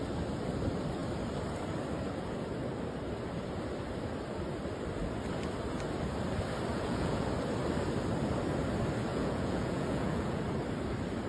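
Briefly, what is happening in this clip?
Ocean surf washing onto a sandy beach in a steady wash of noise, with wind rumbling on the microphone.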